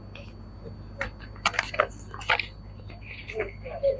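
Paper wrapping crinkling and rustling in a few sharp crackles as a small gift package is opened and an envelope drawn out.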